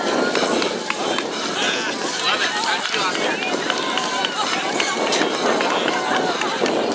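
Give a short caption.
Crowd of spectators shouting and cheering on runners at a cross-country finish, many voices overlapping.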